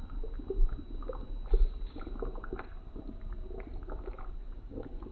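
Pot of chicken dalca, a thick lentil and vegetable curry with coconut milk, simmering: faint, irregular plops of bubbles bursting through the gravy.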